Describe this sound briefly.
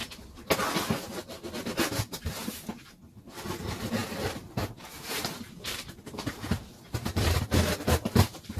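A cardboard parcel being opened: a blade cutting through packing tape, with scraping, clicks and rustling of the cardboard flaps and packing in short irregular bursts.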